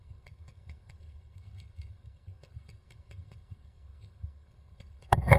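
Paintball marker firing a rapid string of shots for just under a second near the end, after only faint scattered ticks.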